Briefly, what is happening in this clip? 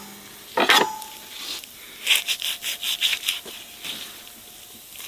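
A knife cutting raw beef on a wooden cutting board: quick rasping slicing strokes, with several sharp knocks against the board.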